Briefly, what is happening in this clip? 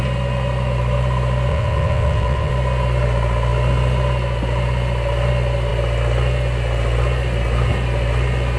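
JCB 3DX backhoe loader's diesel engine running steadily as the machine moves a bucket load of logs and stones.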